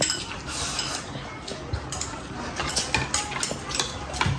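Metal spoon and chopsticks clinking and scraping against ceramic bowls while eating, as a series of small scattered clicks.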